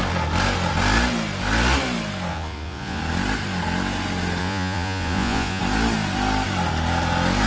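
Bajaj Pulsar NS200's single-cylinder engine running, with the throttle blipped again and again, each rev rising and falling back in pitch.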